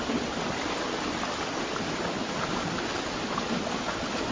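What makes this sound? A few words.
floodwater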